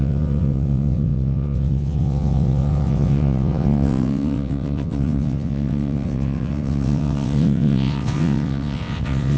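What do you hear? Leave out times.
Car engines revving, their pitch climbing and falling again several times over a steady running hum.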